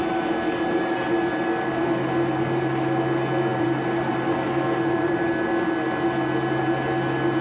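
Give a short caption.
XYZ 560HD CNC mill running flat out, roughing aluminium with a WNT Circleline DLC-coated end mill: a loud, steady spindle-and-cutting whine with a few clear tones.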